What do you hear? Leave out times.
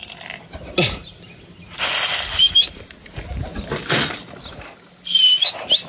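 Pigeon wings flapping in bursts.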